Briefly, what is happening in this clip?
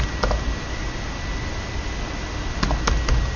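Computer keyboard keys clicking as a terminal command is typed: about a dozen keystrokes, slow and unevenly spaced.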